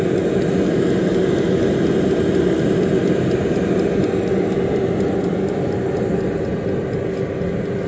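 Tower 4.3-litre air fryer running, its fan giving a steady whirring hum.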